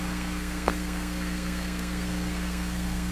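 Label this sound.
mains hum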